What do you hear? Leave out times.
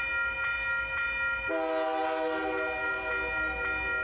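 A railroad crossing warning bell rings steadily at the flashing signals.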